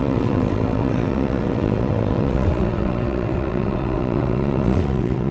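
Heuliez GX 327 city bus idling at a stop, with a steady engine hum whose pitch shifts slightly about halfway through.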